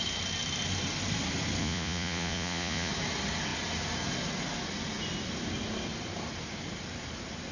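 Steady background noise: a low rumble with hiss, slowly easing off toward the end, with no distinct events.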